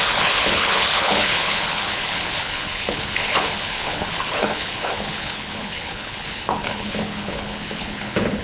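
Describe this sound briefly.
Masala and green peas frying in an aluminium pan.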